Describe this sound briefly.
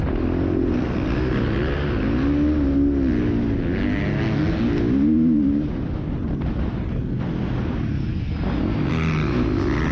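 Dirt bike engine heard from the bike's own on-board camera, revving up and down again and again as the rider opens and closes the throttle through the turns and straights of a motocross track.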